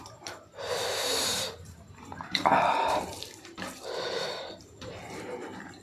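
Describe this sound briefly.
Wet squishing of a bare hand kneading cooked rice into pork curry gravy, in several short bursts.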